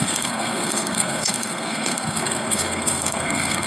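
Wind rumbling on the microphone, with one sharp click about one and a half seconds in.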